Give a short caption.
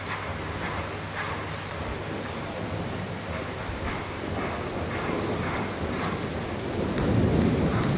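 A reining horse's hooves beating on the arena's sand footing as it lopes, a string of soft thuds.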